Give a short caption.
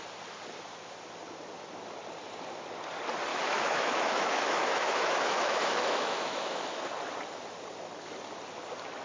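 Small waves breaking and washing up a sandy beach among rocks.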